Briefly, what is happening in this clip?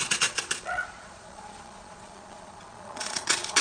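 Artificial fall leaves and dry sheet moss rustling and crackling as they are pushed and pulled through a wire basket, in two bursts.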